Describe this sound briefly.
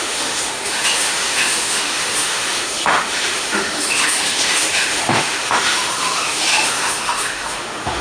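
Crockery and cutlery clinking as dishes are handled at a kitchen counter, with three sharper knocks of plate on plate or counter.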